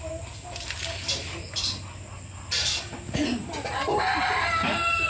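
A rooster crows once, starting about three and a half seconds in and ending on a held note. A few faint clicks come before it.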